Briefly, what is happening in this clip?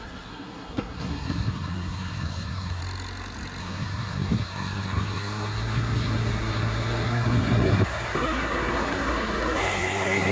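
Kubota tractor's diesel engine working under load as it pulls a disc plough through dry soil, a steady engine hum with a noisy rumble.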